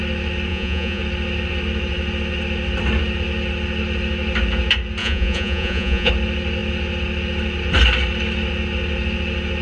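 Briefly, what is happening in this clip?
Autocar Leach rear-loader garbage truck running steadily, with clattering knocks as bulky items (a cardboard box and wooden strips) are tossed into its steel hopper.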